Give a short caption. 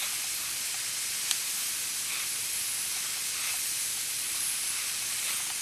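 Nitrogen plastic welder hissing steadily as hot nitrogen gas streams from its tip onto a polyethylene weld, with the nitrogen flow set too high.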